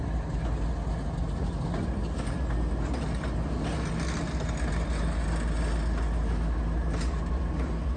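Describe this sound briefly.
CSX GE diesel-electric locomotives rolling slowly past with their diesel engines running in a steady low rumble.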